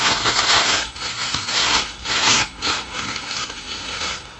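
Brown paper wrapping being crumpled and pulled off a small perfume bottle by hand: irregular crinkling, busiest in the first second, then a few separate rustles that die away a little before the end.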